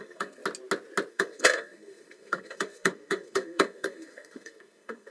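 Fast, even knocking or tapping at about four strikes a second, in two runs with a short break between them. The strongest strike comes about one and a half seconds in.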